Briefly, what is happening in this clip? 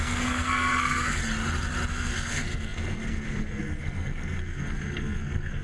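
BMW 325tds's M51 2.5-litre turbodiesel straight-six running hard as the car drifts, its revs dipping and climbing back several times. The tyres squeal through long stretches of the slides.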